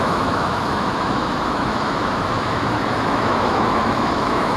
대한민국 서울특별시 서초구 서초3동 1748-14 - Cicada, Cars passing by
Cicada, Cars passing by
매미, 자동차 지나가는 소리